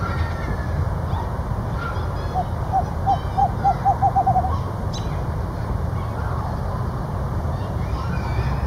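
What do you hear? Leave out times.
Screech owl calling.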